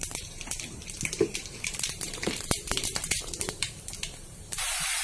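Phutana tempering spices crackling and popping in hot oil in a kadai, many sharp irregular pops. About four seconds in it changes abruptly to a steady sizzle as mustard masala fries in the pan while being stirred.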